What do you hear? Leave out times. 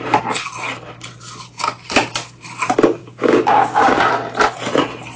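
Ice being bitten and chewed close to the microphone.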